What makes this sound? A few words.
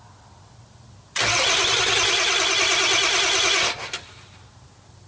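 diesel engine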